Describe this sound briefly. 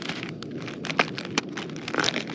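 Thin plastic film on a tray of sausages being slit with a knife and pulled back, giving irregular crinkling and tearing throughout.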